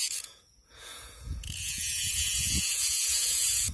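Fishing reel being cranked to retrieve line on a hooked fish, a high whirring, ratcheting hiss that stops about half a second in, resumes about one and a half seconds in and cuts off near the end, with low handling bumps in between.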